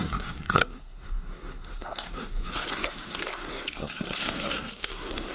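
Crackling and rustling of footsteps over dry sticks, reeds and leaf litter at a dam's edge while a mesh yabby net trap is pulled in and lifted up the bank, with two sharp knocks near the start.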